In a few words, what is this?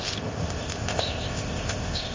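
battery clamps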